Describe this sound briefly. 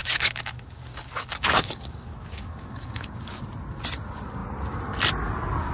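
An ear of Silver Queen sweet corn being shucked by hand, its green husks tearing off in a series of irregular ripping, crackling pulls.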